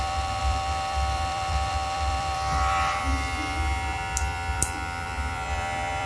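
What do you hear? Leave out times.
Oraimo Smart Clipper 2 cordless hair clipper running steadily, a noisy motor buzz with a steady hum.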